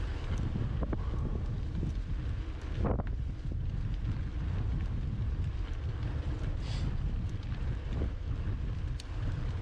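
Wind buffeting the microphone of a gravel bike on the move, a steady low rumble with scattered small clicks and rattles on top.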